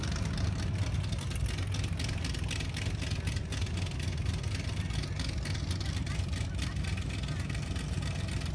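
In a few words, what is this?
drag race engines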